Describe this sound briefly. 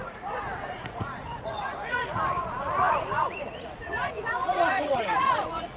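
Indistinct shouts and calls from several voices on and around a soccer field, overlapping throughout.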